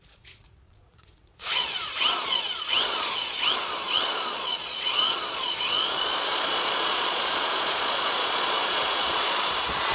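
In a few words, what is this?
electric drill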